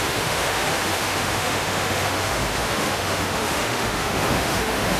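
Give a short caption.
Steady rush of wind over the microphone and water noise on the open deck of a moving river tour boat.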